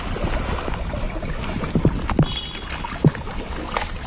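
Water sloshing and splashing around a crowd of mugger crocodiles in a river, over a low rumble. Two short thumps come about two and a half and three and a quarter seconds in; the first is the loudest.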